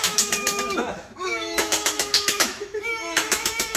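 A man's voice making three held, rapidly pulsing vocal sounds, each about a second long. It is a playful demonstration of fans cheering at a concert without screaming out loud.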